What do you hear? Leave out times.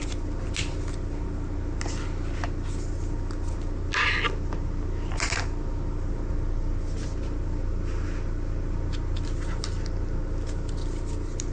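Fine-liner pen nib ticking and scratching on sketchbook paper in short strokes.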